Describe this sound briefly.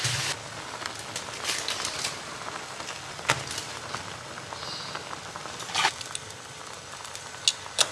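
Instant-noodle broth boiling in a frying pan, bubbling and crackling steadily, with a few sharper pops or clicks scattered through it.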